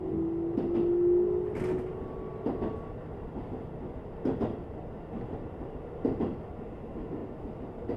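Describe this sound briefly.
Keikyu New 1000 series electric train heard from inside the car near the cab.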